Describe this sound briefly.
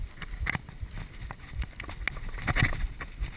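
Mountain bike riding fast down a dirt forest singletrack: tyres rumbling over the ground with many quick rattles and clacks from the bike.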